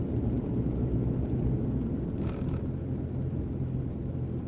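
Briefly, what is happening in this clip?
Car interior noise while driving: a steady low rumble of engine and tyres on the road.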